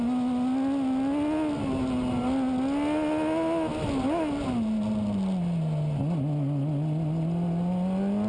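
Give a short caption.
Formula SAE race car's engine, close to the onboard camera, running hard around a track with its revs rising and falling through corners and straights.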